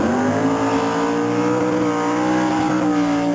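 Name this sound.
car engine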